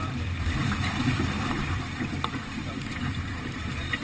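Wind buffeting the action-camera microphone in a steady low rumble, over the wash of water along the hull of a yacht under sail, with a few faint clicks.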